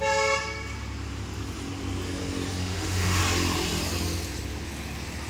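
A short vehicle horn toot about half a second in, then a motor vehicle's engine passing, growing louder to a peak a little past the middle and fading. Under it, a steady low engine hum.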